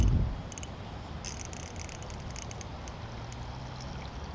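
Ultralight spinning reel ticking in quick clusters as it is worked, densest in the middle. A brief low rumble of handling noise comes right at the start.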